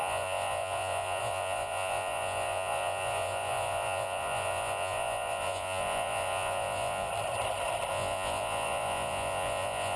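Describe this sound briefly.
Steady rush of wind over a bike-mounted camera, mixed with tyre noise on asphalt, as a bicycle coasts fast downhill.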